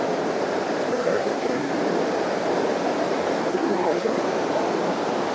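Highland burn rushing over small rocky cascades: a steady, even rush of water.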